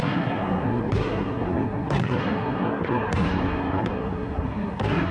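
Daylight fireworks show: aerial shells bursting overhead in sharp, loud bangs, about one a second with some in quick pairs, over a continuous rumble of further bursts and echoes.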